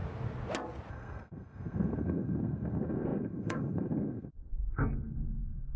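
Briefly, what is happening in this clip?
Wind buffeting the microphone, broken by a few sharp clicks of an 8 iron striking golf balls off turf.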